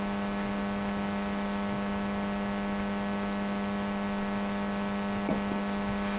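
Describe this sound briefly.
Steady electrical mains hum in the recording, a low buzz with many overtones that does not change.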